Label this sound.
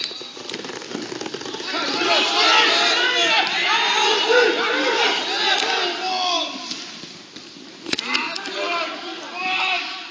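voices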